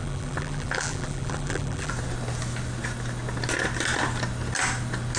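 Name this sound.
plastic shell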